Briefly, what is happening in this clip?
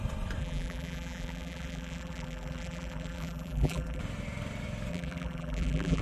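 Small engine of a walk-behind rice transplanter running steadily while it plants seedlings in a flooded paddy.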